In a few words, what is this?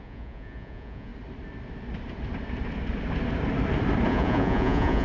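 freight train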